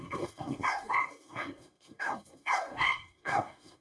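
Brindle puppy barking in a quick series of short, sharp barks, about two a second, loudest near the end: fearful alarm barking at a baby chick held out toward it.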